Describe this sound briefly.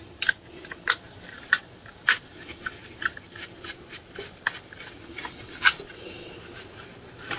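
Plastic wall socket being pried apart with a screwdriver: scattered sharp clicks and snaps of the plastic casing.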